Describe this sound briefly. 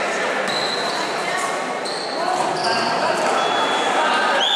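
Indoor basketball game in a gym: the ball bouncing as players dribble, sneakers squeaking on the court, and players and spectators calling out, all echoing in the hall.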